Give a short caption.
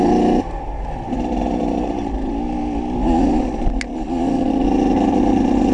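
A vehicle engine running and revving up and down again and again as it is driven, with a steady low rumble under it.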